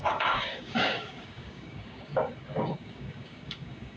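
Mostly quiet room tone with a few faint, brief knocks and rustles of hand handling, the loudest about a second in.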